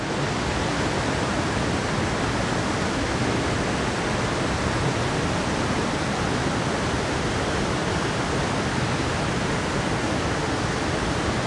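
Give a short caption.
Steady rushing water, an even unbroken wash of noise with no separate wave breaks, beginning abruptly.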